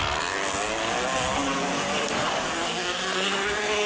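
Plastic bottle flapping against a bicycle's spokes, making a motorbike-like buzz that climbs slowly in pitch in the second half as the bike picks up speed.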